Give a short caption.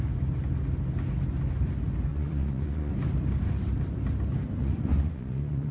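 A turboprop airliner's engine and propeller heard from inside the cabin, droning steadily with a low hum.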